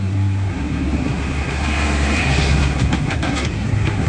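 Low, steady hum of an idling engine, its pitch shifting slightly less than a second in. A few faint light clicks come around three seconds in.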